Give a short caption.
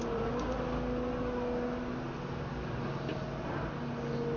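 Liebherr A913 Compact wheeled excavator's diesel engine and hydraulic pump running with a steady hum. The pitch sags briefly several times as the hydraulics take load while the Steelwrist tiltrotator works the grading beam over the gravel.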